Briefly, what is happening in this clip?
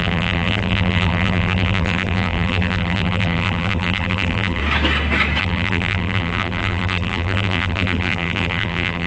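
A passenger train pulled by a diesel locomotive rolls past close by: a steady low diesel engine drone.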